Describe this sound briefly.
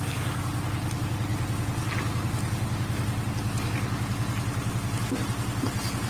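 Spatula scraping and stirring shredded tuna filling around an aluminium wok, a few short scrapes, over a steady low pulsing hum from a motor or engine.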